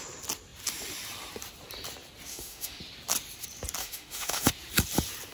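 Feathers being plucked by hand from a small shot bird: faint tearing and rustling with scattered sharp ticks, the loudest ones a little before the end.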